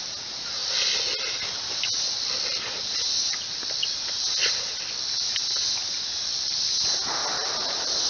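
Steady high chorus of insects, swelling and easing every second or two. A few light clicks of a spork against a metal canteen cup, and a brief rustle near the end.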